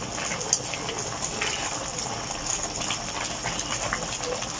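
A pot of vegetable soup boiling, a steady bubbling hiss, with a few faint light clicks as a ladle is moved through the broth.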